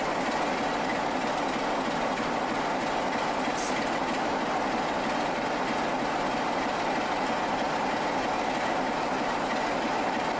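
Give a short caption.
Class 47 diesel locomotive's Sulzer twin-bank twelve-cylinder engine idling steadily while the locomotive stands at the head of its train.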